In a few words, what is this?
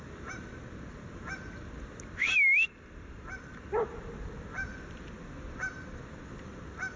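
goose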